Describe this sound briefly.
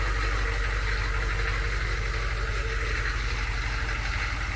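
AM General HMMWV M998's 6.2-litre diesel V8 idling steadily, still cold from a fresh start.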